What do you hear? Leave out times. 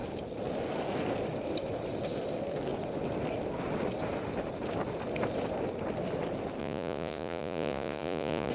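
Mountain bike riding noise as heard from a camera on the bike: a steady rush of wind on the microphone and tyres rolling over dirt trail, with scattered clicks and rattles from the bike.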